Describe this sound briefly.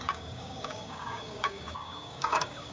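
Irregular sharp clicks and knocks of a portable butane camping stove being handled: unpacked from its plastic case and a gas canister fitted into it.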